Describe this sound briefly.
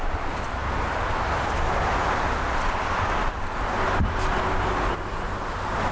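Wind blowing on a handheld camera's microphone outdoors.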